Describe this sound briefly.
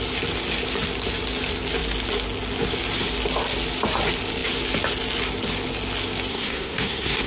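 Garlic fried rice sizzling in a nonstick wok as a wooden spatula stirs and tosses it, with many small taps and scrapes over the steady frying hiss.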